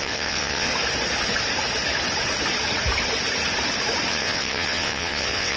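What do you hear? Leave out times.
Small rocky forest stream flowing and trickling steadily.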